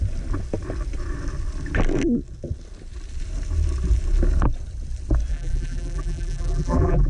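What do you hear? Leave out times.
Water heard underwater: a steady low rumble of moving water with scattered sharp clicks and a couple of brief brighter swells.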